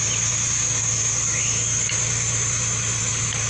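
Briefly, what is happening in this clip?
Steady high-pitched insect chirring over a low steady hum, with a few faint clicks.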